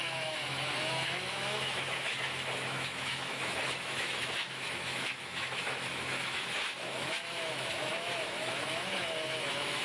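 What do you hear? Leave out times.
An engine running steadily, with faint voices talking over it at times.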